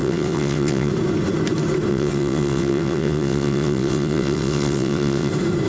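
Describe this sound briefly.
Foundry furnace burner running steadily while melting aluminum scrap, a constant low rushing noise.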